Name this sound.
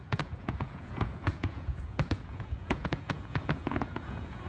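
fireworks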